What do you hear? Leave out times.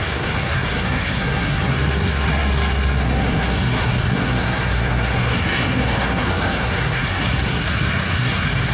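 Engines running at a tree-trimming job.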